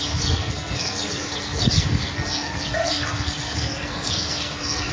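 Small birds chirping over and over, with one sharp thump about one and a half seconds in.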